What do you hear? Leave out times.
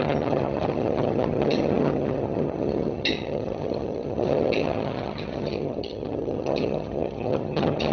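Steady wind noise rushing on the microphone.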